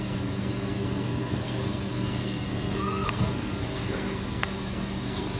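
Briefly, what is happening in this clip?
Kawasaki C751B metro train coming to a stop.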